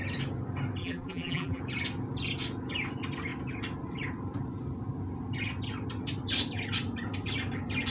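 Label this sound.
small birds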